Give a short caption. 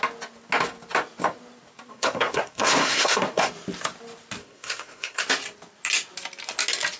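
Scattered light clicks, knocks and short rustles from a black metal loaf tin being handled on a wooden kitchen worktop.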